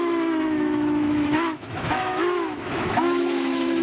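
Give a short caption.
Steam locomotive whistle sounding a chord of several notes in long blasts over the noise of a running train.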